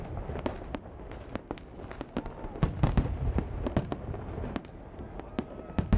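Aerial fireworks shells bursting in a rapid, irregular series of bangs and crackles over a steady low rumble. The loudest clusters of bangs come about two and a half seconds in and again near the end.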